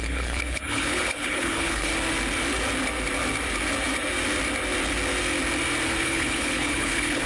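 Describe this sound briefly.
LS V8 engine of a rock bouncer running hard under full throttle on a hill climb, the revs rising and falling repeatedly over a heavy rumble.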